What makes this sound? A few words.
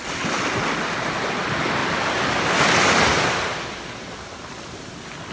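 ocean waves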